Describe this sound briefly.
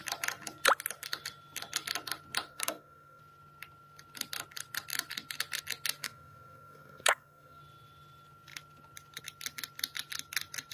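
A pet rat gnawing and crunching a hard biscuit held in its paws.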